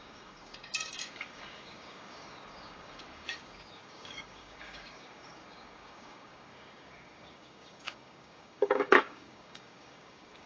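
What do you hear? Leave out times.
Bamboo rod sections and small tools being handled on a wooden board.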